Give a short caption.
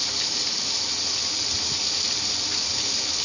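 Car wash water spray running steadily, a constant high rush of water with no break.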